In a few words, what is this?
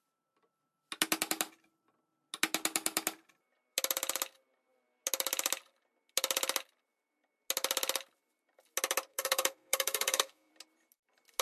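chisel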